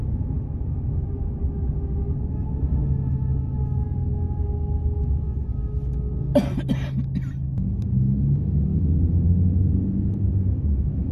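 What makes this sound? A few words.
car interior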